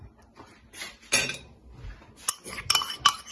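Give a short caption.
Wire whisk clinking against a glass mixing bowl while mixing melted butter into flour.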